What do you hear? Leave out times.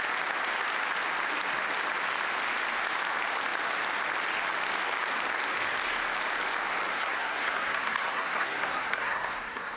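Large roomful of people applauding, a long sustained ovation.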